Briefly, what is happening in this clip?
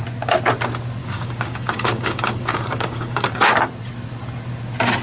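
Clear plastic clamshell packaging crackling and crinkling in irregular bursts as it is handled and pulled apart to free a trail camera.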